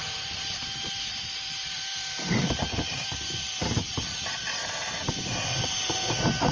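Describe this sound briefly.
Makita 18 V cordless drill spinning a wire cup brush against the steel suspension arm, scrubbing off surface rust: a steady motor whine over uneven scraping of wire on metal.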